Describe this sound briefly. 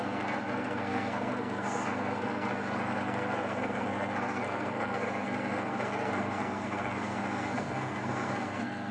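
Electric auger-type food grinder switched on.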